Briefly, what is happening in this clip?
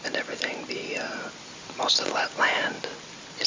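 A person whispering in several short phrases.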